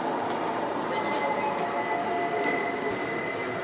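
Steady indoor background noise, an even hum and hiss, with a faint high steady tone that comes in about a second in.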